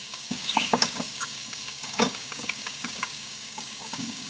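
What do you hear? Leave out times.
Green peppers frying in oil in a pan, a steady sizzle.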